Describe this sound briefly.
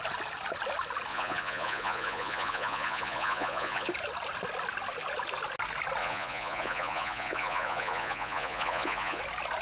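Shallow stream water running with a steady rush, with a cleaver knocking now and then on a wooden chopping board as garlic and tomatoes are cut.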